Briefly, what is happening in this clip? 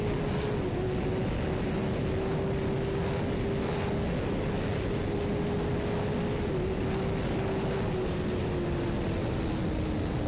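Motorcycle engine at high, steady revs under loud wind rush.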